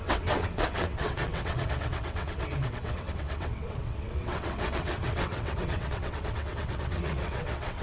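Stiff-bristled hand brush scrubbing carpet pile in rapid back-and-forth strokes, with a short pause about halfway.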